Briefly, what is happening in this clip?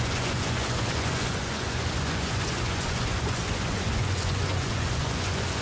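Steady rain falling on broad leaves, a dense even hiss of countless drops, with a steady low rumble underneath.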